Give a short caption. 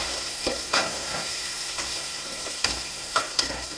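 Onions and minced mutton sizzling steadily in hot oil in a pressure cooker pot.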